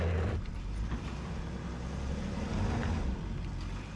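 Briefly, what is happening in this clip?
Mercedes-Benz Sprinter 4x4 van's engine running steadily under load as it climbs a dirt trail pulling a loaded trailer.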